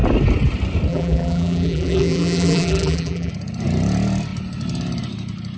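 Motorcycle engine running as it rides over a bumpy forest track, with knocks and rattles loudest in the first second. The engine note rises and falls with the throttle about two and four seconds in, and the sound gets quieter toward the end.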